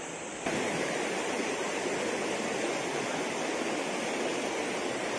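Steady rush of flowing river water, a little louder from about half a second in.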